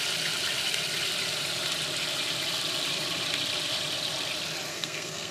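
Chopped onions, carrots and green chillies sizzling in hot oil in a large aluminium cooking pot, a steady hiss that eases a little near the end.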